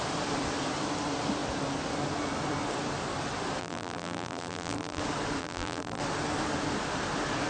Soundscapes > Urban
Bumblebees and honeybees buzzing around a wisteria bush in an urban garden in Spring. I haven't put it in that pack because of the change of microphone position and recording level. The recorder is placed right up among the blossoms, but you can still hear various sounds of the surrounding environment: passing cars, sirens, wind chimes, wind, human activity, and birds (Northern Cardinal and Carolina Wren). Recorded on 2025-05-07 at about 16:30. Recorder: Sony PCM-D50, mics in 120-degree (wide) position, using a windscreen. Processing: 2-octave high-pass filter at 100Hz.